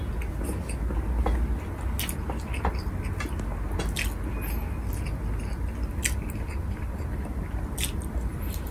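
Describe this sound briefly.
Close-miked chewing of a man eating rice and soup with his hands, with scattered short mouth clicks and smacks throughout. A low steady hum runs underneath.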